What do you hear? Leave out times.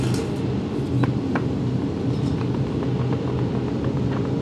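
Steady low machinery hum, with scattered light knocks and taps as moulding sand is rammed into a metal moulding flask by hand.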